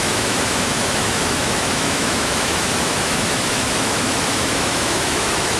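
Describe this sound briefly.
A large waterfall on the Pigeon River, with well over 100 feet of drop, rushing as a steady, loud wash of falling water and spray.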